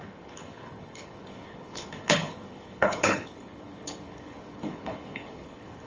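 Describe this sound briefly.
Stainless steel plates and bowls clinking as people eat by hand.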